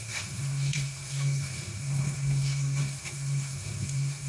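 Whole coriander and cumin seeds sizzling in hot oil in a pan, with a few light clicks as a wooden spatula stirs them. A low hum comes and goes underneath.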